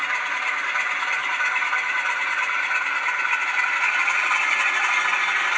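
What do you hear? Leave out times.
Class 47 diesel engine sound from a Zimo ZS47A sound decoder, played through a small bass-reflex speaker in a model locomotive: a steady rattling engine note with little bass, growing gradually louder.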